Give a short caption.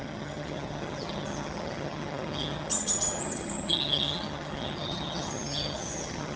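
Small birds chirping and singing in short high calls and trills, over a steady outdoor background noise.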